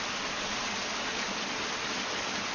Streamlet (strong)
At the National Park of Germany. Normalized +6db.
water, strong-streamlet, water-flow, streamlet